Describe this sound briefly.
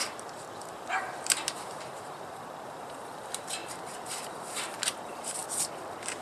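Blue painter's tape being handled: short crackling rips and clicks as it is pulled off the roll and pressed down around the chimney flue, over a steady background noise.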